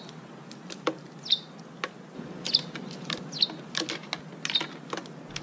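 Eurasian tree sparrows chirping: single short chirps about once a second, among many quick, light clicking taps.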